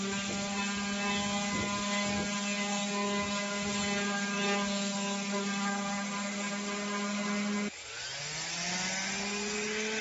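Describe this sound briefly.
Electric random orbit sander running steadily against a wooden cabinet panel, a faint, even hum.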